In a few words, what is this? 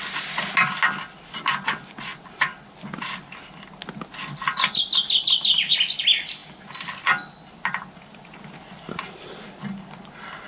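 songbird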